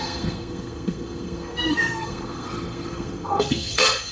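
A cat meowing twice, short falling calls at the start and about two seconds in, then a single sharp click near the end.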